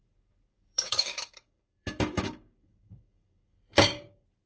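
Kitchen utensils and dishes clinking: a metal spoon and glass and ceramic dishware knocking together in short sharp clusters, about a second in, around two seconds in, and again near the end.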